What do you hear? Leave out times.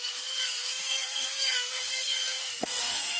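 Angle grinder with a toothed cutting disc cutting into turned jackfruit wood.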